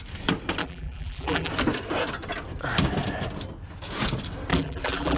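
A run of knocks and clanks from scrap metal being handled and loaded onto a truck, with a steady low rumble underneath.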